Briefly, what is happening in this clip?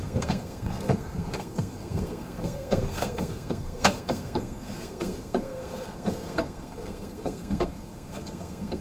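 Irregular clicks and knocks of hard plastic as the Thule Motion XT XXL roof box's mounting dial knobs are turned to tighten the clamp claws onto the roof bars, with hands knocking about inside the box.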